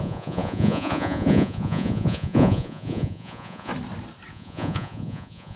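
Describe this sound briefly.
Goat bleating.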